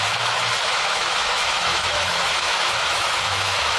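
Heavy rain falling on a car's windshield and roof, heard from inside the cabin, as a steady even hiss with a faint low hum from the car underneath.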